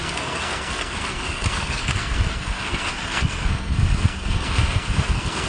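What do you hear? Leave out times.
A thin polythene cover rustling and crinkling as it is lifted and pulled off a refrigerator.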